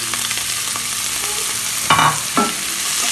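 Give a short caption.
Chopped onions frying in hot oil in a non-stick pan, sizzling loudly and steadily as they are stirred with a wooden spatula.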